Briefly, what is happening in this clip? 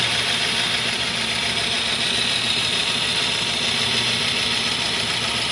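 Diamond Laser 3000XL glass bandsaw running, its diamond blade grinding through glass with a steady high hiss over the motor's hum.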